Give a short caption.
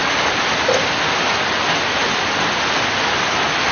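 Steady, even hiss.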